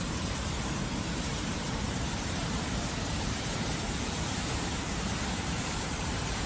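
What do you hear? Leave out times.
Flash-flood torrent of muddy water rushing down a steep village street.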